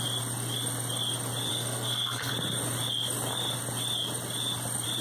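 High, even chirps repeating about twice a second, insect-like, over a steady low hum, with one sharp click about two and a half seconds in.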